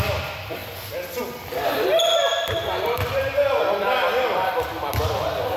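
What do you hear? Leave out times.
A basketball dribbled and bouncing on a hard court during half-court play, giving irregular sharp thuds, with players' voices calling out indistinctly in the background.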